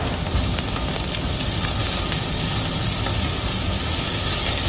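Shimeji (beech) mushrooms sizzling in hot olive oil in a stainless steel frying pan while a silicone spatula stirs them: a steady frying hiss with faint ticks.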